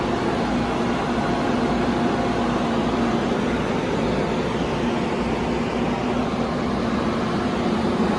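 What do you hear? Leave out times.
St. Louis MetroLink light rail car standing at a platform with its doors open: a steady hum from its air conditioning and onboard equipment, with a couple of held tones, the higher of which comes and goes.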